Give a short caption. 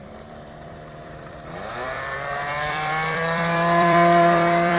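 O.S. Max .75 glow engine of a Great Planes Revolver RC model airplane, running quietly at low throttle.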